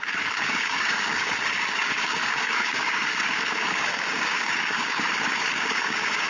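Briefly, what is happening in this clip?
A steady stream of water gushing from the open end of a pipe and splashing onto wet leaf litter.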